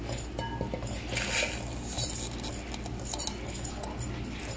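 Ground coffee poured into the glass upper bowl of a Hario NCA-5 siphon coffee maker: several short, soft rustling hisses, with a few faint clinks against the glass near the start.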